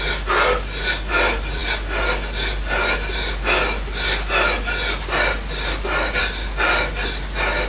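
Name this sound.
breathing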